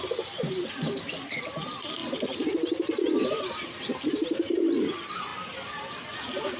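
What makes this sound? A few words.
pigeon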